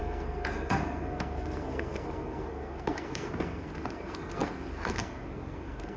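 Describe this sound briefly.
Scattered light clicks and knocks of a toddler handling a small box and the plastic controls of a ride-on toy motorbike, about a dozen in all.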